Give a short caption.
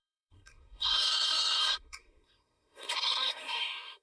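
A run of different animal calls, one after another.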